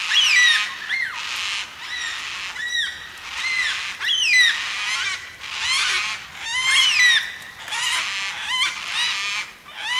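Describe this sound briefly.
A flock of white-tailed black cockatoos calling over and over.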